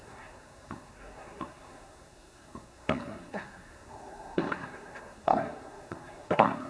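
Padel ball pops in a rally: sharp strikes of the ball off the rackets and its bounces on the turf, coming about once a second, the loudest a little past the middle and near the end.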